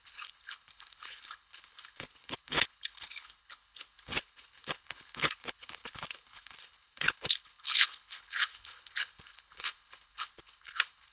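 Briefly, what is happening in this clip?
Close-miked eating of crisp blanched cuttlefish: crunchy bites and chewing with wet mouth clicks.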